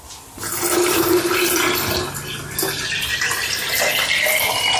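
Water poured from a glass bottle into a glass pitcher of plum juice, heard faintly in two stretches: about a second in and again near the end.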